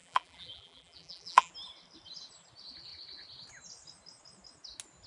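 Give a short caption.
Small knife cutting and coring fruit on a wooden cutting board, giving about seven sharp knocks of the blade against the wood spread through, with birds chirping and trilling throughout.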